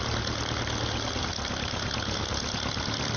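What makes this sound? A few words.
aircraft engine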